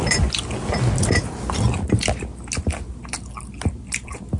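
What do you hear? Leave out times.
Scattered clicks and crinkly handling sounds.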